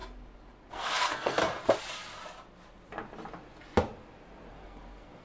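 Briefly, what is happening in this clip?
Kitchen work sounds.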